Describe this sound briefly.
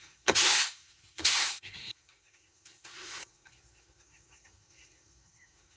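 Dry white grain swishing and rattling on a woven bamboo tray as it is spread by hand and shaken, in short loud swishes in two clusters.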